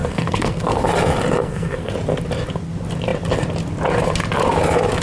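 A spoon stirring thick, cheesy risotto in an electric pressure cooker's metal inner pot on its sear setting: irregular soft scrapes and stirring noises, with a run of louder strokes about four seconds in.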